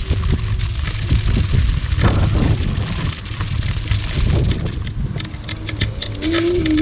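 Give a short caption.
AOVO electric scooter being ridden over a gravel path onto asphalt: tyre noise with rattling over the gravel and low wind rumble on the microphone.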